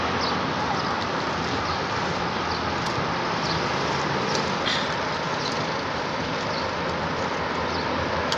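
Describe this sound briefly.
Steady outdoor background noise, like distant traffic.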